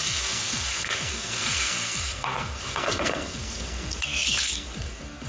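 Braised pork hock sizzling in a wok of thick, cooked-down sauce at the end of braising. A metal skimmer then scrapes and knocks against the wok and plate as the meat is lifted out, with several sharp clicks in the second half.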